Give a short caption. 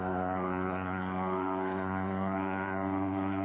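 Paramotor engine and propeller droning in flight.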